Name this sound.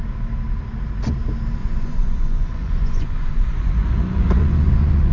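car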